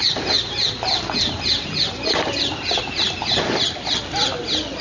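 A bird peeping steadily, a short high falling note repeated about three to four times a second. There is a single faint click about two seconds in.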